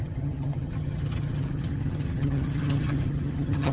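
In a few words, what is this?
diesel engine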